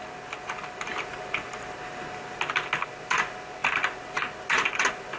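Typing on a computer keyboard: a few faint, scattered key clicks at first, then a quicker run of louder keystrokes from about halfway through.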